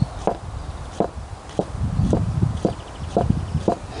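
A forged chopper knife slicing a cucumber, its blade knocking down onto a wooden chopping block with each cut. There are seven chops in a steady rhythm, about two a second.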